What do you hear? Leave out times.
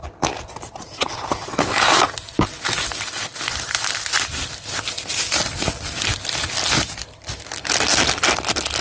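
Blind-box packaging being torn open by hand: a clear plastic bag and its paper insert crinkling and rustling.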